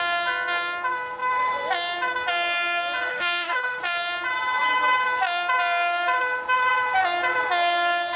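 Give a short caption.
WAP-7 electric locomotive's horn sounding a rapid string of short honks as it approaches.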